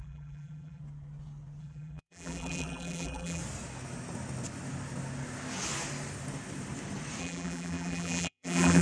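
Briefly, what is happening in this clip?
Engine hum and road noise inside a moving car. The sound changes abruptly at several cuts.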